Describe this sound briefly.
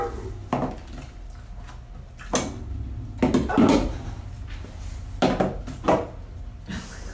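A dog barking and yipping.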